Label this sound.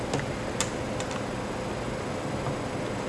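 buttons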